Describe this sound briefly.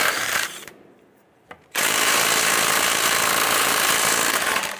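Cordless impact wrench with a 21 mm socket loosening and spinning off car lug nuts.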